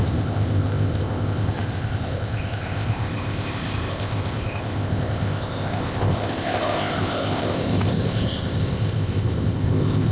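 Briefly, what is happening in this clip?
Outdoor traffic sound: small motor vehicle engines such as motorcycles and auto-rickshaws running steadily, with people's voices faintly in the background.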